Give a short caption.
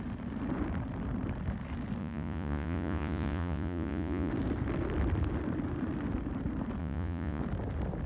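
Wind buffeting the microphone in a steady rumbling rush, over a steady low drone of a boat motor.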